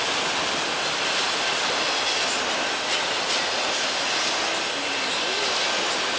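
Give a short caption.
Freight train of autorack cars rolling past close by: a steady, loud noise of wheels on rail with a faint, thin, high squeal from the wheels held throughout.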